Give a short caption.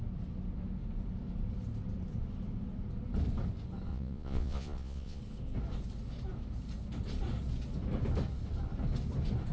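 Inside a 2022 Hyundai New Super Aerocity city bus on the move: its compressed-natural-gas engine runs with a steady low drone while the body and fittings rattle.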